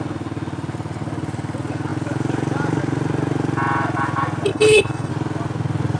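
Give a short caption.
Small motorbike engines running steadily on the move.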